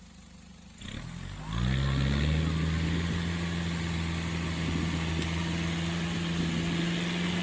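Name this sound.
car engine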